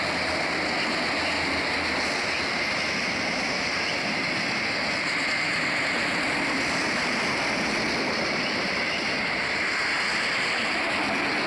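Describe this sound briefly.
Freight train of autorack cars rolling past close by, a loud steady rush of wheels on rail with a steady high tone over it.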